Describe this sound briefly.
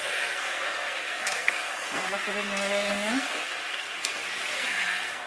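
Marinated mutton and onions sizzling in hot oil in a steel kadai while a flat spatula stirs them.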